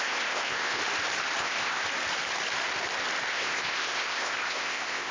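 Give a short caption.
Audience applauding.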